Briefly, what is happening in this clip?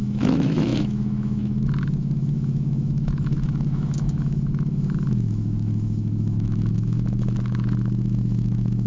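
Vehicle engine and road noise heard from inside the cab while driving.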